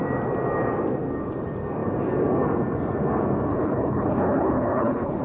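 Jet airliner departing Fukuoka Airport, passing over with a steady rushing roar. A thin high whine in the sound fades out about a second in.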